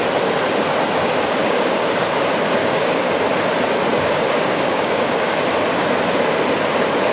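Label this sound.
running water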